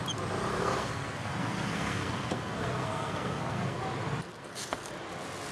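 Automatic cup-sealing machine running with a steady low mechanical hum while it heat-seals plastic film onto a cup of mung bean smoothie. The hum stops abruptly about four seconds in.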